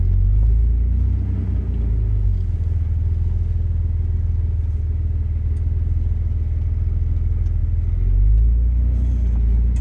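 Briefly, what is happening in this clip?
Jeep engine running at low speed as the vehicle crawls along a rough, rutted dirt trail, a steady low rumble that rises and falls with the throttle.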